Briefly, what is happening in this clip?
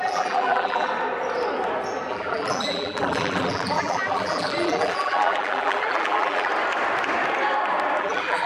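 Many overlapping voices talking at once in a school gym, with basketballs bouncing on the hardwood floor.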